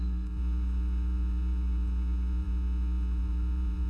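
Steady electrical mains hum with a buzz of many overtones on the recording's audio track, and a slight click about half a second in.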